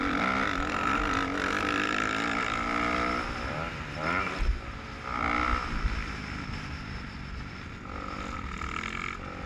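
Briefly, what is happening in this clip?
Dirt bike engine revving up and down repeatedly through the gears as it is ridden around a motocross track, with wind rumbling on the microphone.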